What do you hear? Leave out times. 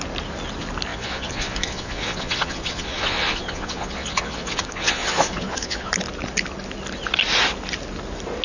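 A Shiba Inu chewing and crunching chicken carcass bones that were boiled for stock, with irregular sharp cracks as the bones break.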